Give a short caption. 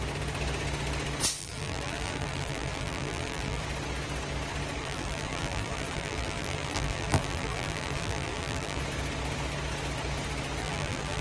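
Semi truck's diesel engine running steadily, with a few short sharp clicks.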